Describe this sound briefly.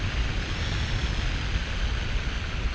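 Electric ducted-fan model plane heard from on board: wind rush over the airframe as it glides in with the fan throttled back.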